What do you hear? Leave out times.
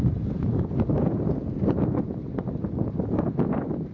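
Strong blizzard wind buffeting the microphone, a gusty low roar that rises and falls unevenly.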